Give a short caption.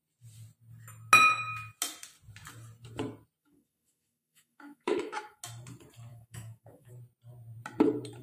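A plastic spoon scooping peeled rambutan from a stainless steel bowl and dropping it into a plastic jar: irregular clinks, scrapes and soft wet knocks.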